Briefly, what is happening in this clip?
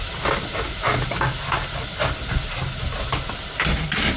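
A run of about a dozen short, irregular clicks and knocks.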